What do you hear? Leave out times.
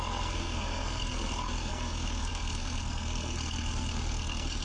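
Single-engine light airplane's piston engine running at low taxi power, heard from inside the cockpit as a steady drone.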